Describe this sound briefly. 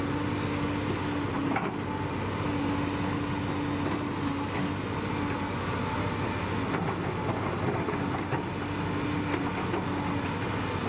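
Volvo EC210B excavator's six-cylinder diesel engine running under load. A hydraulic whine rises and falls as the boom, arm and bucket work, and a few short knocks come from the bucket scraping and dropping dirt.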